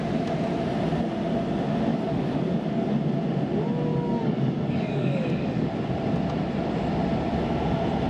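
Automatic car wash air dryer blowers running steadily, a loud, even rush of air heard from inside the car.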